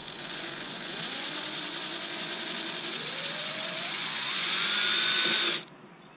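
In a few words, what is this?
cordless drill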